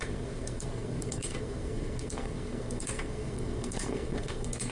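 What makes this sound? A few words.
computer mouse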